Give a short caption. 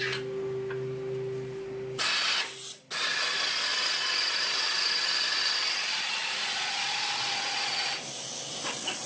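Power drill boring through the steel tube of the front bumper reinforcement bar to make bolt holes for the mounting brackets.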